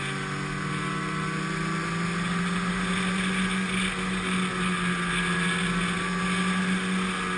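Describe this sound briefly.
Snowmobile engine running under way along a trail, its pitch rising and falling with speed.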